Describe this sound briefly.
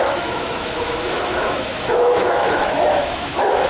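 A dog barking repeatedly, a dozen or so short barks in irregular runs, over the steady rush of a waterfall.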